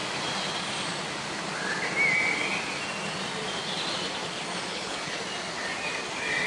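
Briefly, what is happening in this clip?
Woodland songbirds singing several short phrases over a steady background hiss.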